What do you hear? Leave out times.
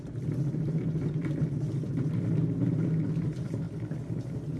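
Puppy howling: several long howls, each falling in pitch, over a steady high tone.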